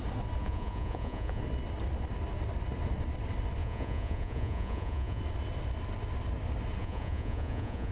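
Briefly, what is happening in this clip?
Running noise of Odakyu 8000 series car DeHa 8111, fitted with a Mitsubishi SiC-VVVF inverter: a steady rumble of wheels on rail, with faint whining tones that come and go.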